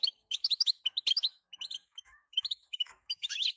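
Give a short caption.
European goldfinch twittering: rapid high chirps in dense bursts with short pauses, the excited 'betbeta' chatter of goldfinches. A few brief low thuds come through at intervals.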